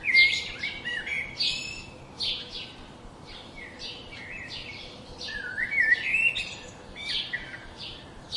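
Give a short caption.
Small songbirds chirping: a steady stream of short, high chip notes from several birds.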